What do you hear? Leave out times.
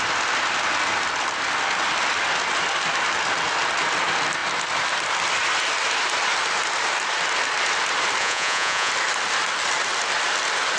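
Model train running on layout track, its wheels rolling and clicking over the rails.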